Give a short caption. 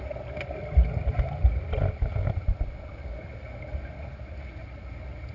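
Underwater pool sound picked up through a GoPro's waterproof housing.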